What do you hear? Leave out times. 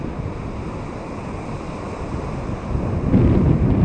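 Strong wind buffeting the microphone in gusts, over the steady wash of sea surf.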